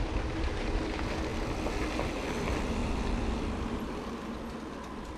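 Riding noise from a mountain bike on a trail: wind rumbling on the microphone with tyres rolling over the ground, steady and gradually getting quieter in the second half.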